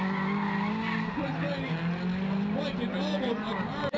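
Two drift cars running side by side in a tandem drift, engines held at high revs while the rear tyres skid and squeal sideways. The engine note holds steady, then wavers in the second half.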